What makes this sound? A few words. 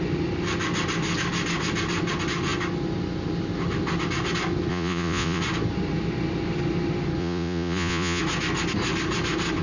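pencil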